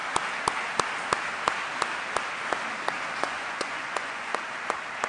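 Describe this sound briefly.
Audience applauding.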